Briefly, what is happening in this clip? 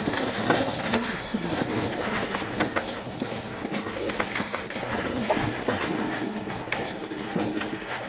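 A flock of domestic pigeons cooing, many low coos overlapping without a break.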